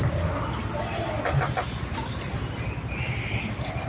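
Broiler chicken clucking quietly, a few short low clucks, just after a sharp knock at the very start.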